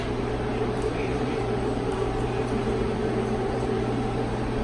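Steady low machine hum with faint hiss, with a faint click just at the start.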